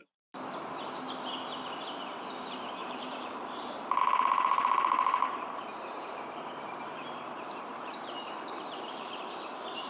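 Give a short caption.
Hairy woodpecker drumming on wood.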